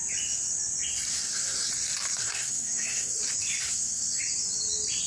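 Steady high-pitched chorus of insects, with a faint short low note repeating about every second and a half.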